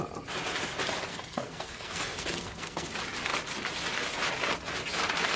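Crumpled brown packing paper crinkling and rustling without a break as hands dig through it in a cardboard box.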